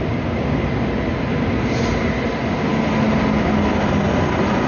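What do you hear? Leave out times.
A train running through a station.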